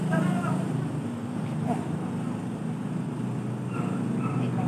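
Steady low drone of a motor-vehicle engine running nearby, with soft murmured speech now and then.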